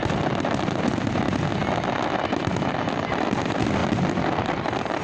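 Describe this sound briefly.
Large fireworks display: a dense, unbroken barrage of overlapping bangs and pops, many bursts going off close together without a pause.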